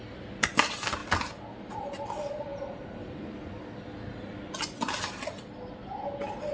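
Metal spoon clinking and scraping against a glass bowl in two short bursts, about half a second in and again about four and a half seconds in, as spoonfuls of cornflour are tipped in.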